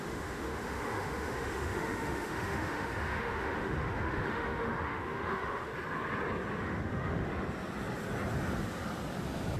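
A formation of Canadair CT-114 Tutor jets, each with a single turbojet, flying past. Their engine noise is loud and sustained with a slightly shifting pitch, easing off a little near the end.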